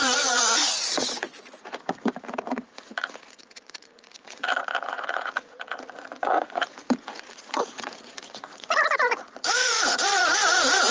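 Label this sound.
cutoff wheel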